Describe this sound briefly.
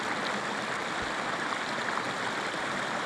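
Small rocky mountain stream rushing and splashing over little waterfalls, a steady wash of water noise.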